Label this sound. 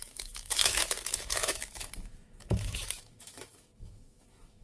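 card pack wrapper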